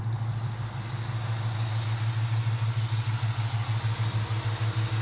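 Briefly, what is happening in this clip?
Carbureted 350 small-block Chevrolet V8 in a custom 1952 Chevrolet 3100 pickup, idling steadily with an even, pulsing exhaust beat.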